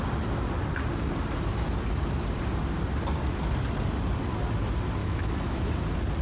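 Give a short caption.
Road traffic on a busy multi-lane street: a steady rumble of passing cars.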